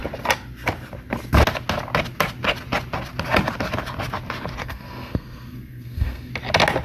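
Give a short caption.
Plastic clicks, taps and light scraping from a welding helmet's shell and auto-darkening filter cartridge being handled and fitted in its frame.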